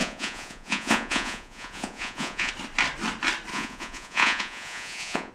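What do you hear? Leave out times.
Thin protective foam-and-plastic covering rustling and crinkling in irregular bursts as it is rubbed and peeled off a new iMac's screen.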